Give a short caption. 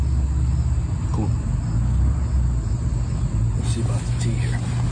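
A steady low rumble throughout.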